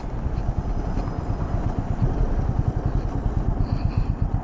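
Royal Enfield Meteor 350's single-cylinder engine running steadily on the move, under a heavy rumble of riding wind. The usual Enfield thump is muted, which the rider puts down to the bike being BS6-compliant.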